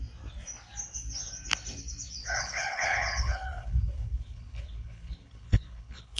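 A rooster crows once, about two and a half seconds in, over a high rapid trill, with a few sharp clicks near the end.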